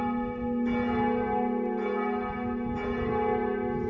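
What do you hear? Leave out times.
Full peal of church bells.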